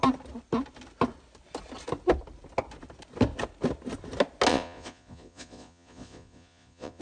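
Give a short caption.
Irregular knocks, clicks and creaks of a plastic car heater box being worked and pulled loose from a stripped dashboard.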